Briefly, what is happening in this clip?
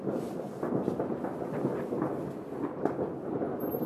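Distant New Year's fireworks going off across a city: a continuous rolling rumble of many far-off bangs.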